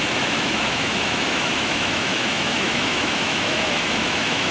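Water pouring over a river weir: a steady, unbroken rush of white water.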